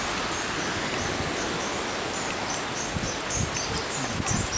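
Steady outdoor background hiss. From about halfway through, short, faint, high-pitched chirps repeat, and a few soft low bumps come in near the end.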